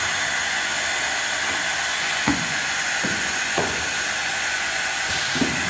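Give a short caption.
Holztek CNC horizontal drilling machine running with a steady hiss while its drill head travels and bores a row of holes into the edge of a particleboard panel.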